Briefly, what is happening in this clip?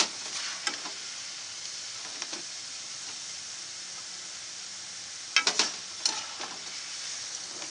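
Potato fries frying in hot oil in a frying pan: a steady sizzle that eases slightly over time. A few times a metal skimmer stirs them, clicking and scraping against the pan.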